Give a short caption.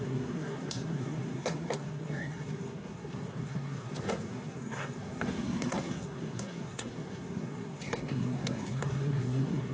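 Small sharp metallic clicks, a dozen or so at irregular intervals, as loose steel needle rollers are handled and fitted into a big-end needle bearing cage, over a steady low background rumble.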